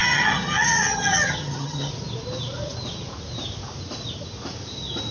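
A rooster crowing once, a call of about a second and a half that falls in pitch at the end. Quick high chirps follow over a steady low hum.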